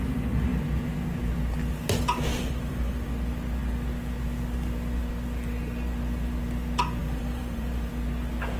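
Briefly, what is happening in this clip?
Postal self-service kiosk touchscreen giving three short beeps as it is pressed.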